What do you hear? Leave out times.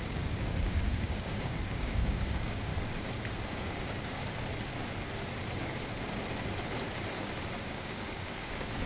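Steady rain falling in a thunderstorm.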